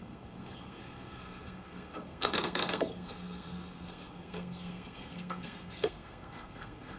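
Scalpel blade cutting and scraping along the edge of a guitar headstock veneer. It is faint for most of the time, with one short scratchy burst about two seconds in and a single light click later on.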